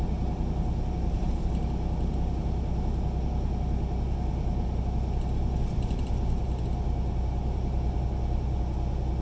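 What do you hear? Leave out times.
Truck engine and road noise heard from inside the cab while driving on the highway: a steady low drone with a few steady engine tones.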